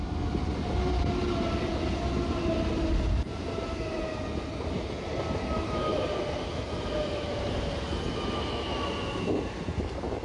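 A Great Northern electric multiple unit passing close by, a rumble of wheels on rail with a whine that slowly falls in pitch.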